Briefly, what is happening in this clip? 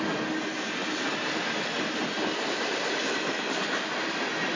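Tank cars of a long mixed freight train rolling past at speed: a loud, steady rumble and clatter of wheels on the rails, with a faint steady tone running through it.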